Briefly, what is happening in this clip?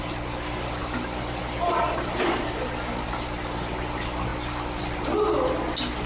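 Aquarium equipment running steadily, a low hum with a light trickle of water, while brief snatches of voices come and go in the background.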